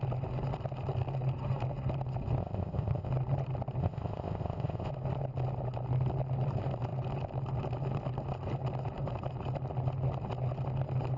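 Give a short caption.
Haibike XDURO AllMtn 2.0 electric mountain bike riding fast over a dirt forest trail: a steady, unbroken rumble of wind on the microphone and tyres and frame rattling over the ground, with a constant low hum underneath.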